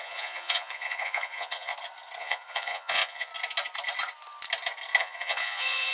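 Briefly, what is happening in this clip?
A steady high-pitched whine with many overtones.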